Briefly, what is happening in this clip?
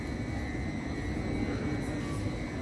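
Steady low rumble and hum of an underground light-rail station, with a Stadtbahn car standing at the platform, and a faint steady high tone over it.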